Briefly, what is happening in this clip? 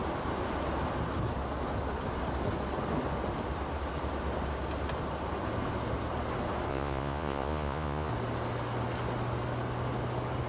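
Car driving on a snow-covered road, heard from inside the cabin.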